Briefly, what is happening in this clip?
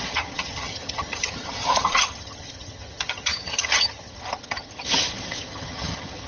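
Small folding shovel digging into leaf litter and soil: irregular scrapes, crunches and sharp clinks.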